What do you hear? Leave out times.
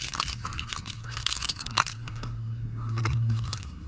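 Irregular scratchy crackling and rustling as a cat bites, claws and rolls with a pompom wand toy on a gritty concrete curb. A low steady hum runs underneath.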